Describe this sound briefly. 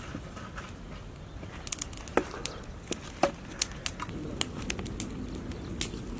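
Open wood fire crackling.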